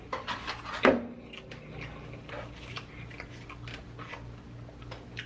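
Close-miked eating: chewing and wet mouth clicks, with small clicks and knocks from handling the takeout food and containers, over a steady low hum.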